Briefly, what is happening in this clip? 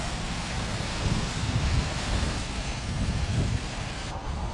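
Wind buffeting the microphone, a fluctuating low rumble, over a steady rushing hiss.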